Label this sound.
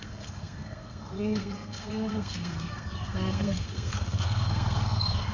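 vehicle engine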